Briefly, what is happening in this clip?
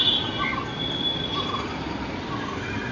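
Outdoor city ambience.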